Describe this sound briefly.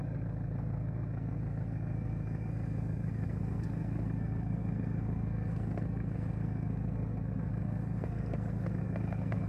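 Car engine idling steadily, heard from inside the cabin.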